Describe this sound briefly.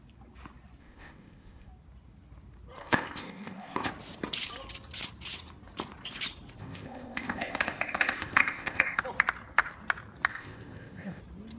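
Tennis ball being struck by rackets during a doubles point: sharp pops.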